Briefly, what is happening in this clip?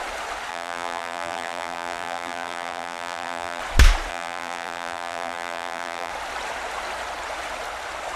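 Bighorn sheep rams clashing heads in the rut.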